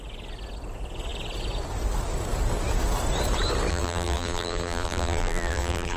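Birds calling, with short whistled glides and buzzy trills, over a rustling noisy haze that grows steadily louder, with a few sharp clicks near the end.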